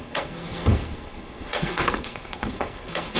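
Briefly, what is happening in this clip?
Polyester aircraft covering fabric crinkling and rustling as a fabric-covered frame is turned over on flattened cardboard, with a few short, light knocks.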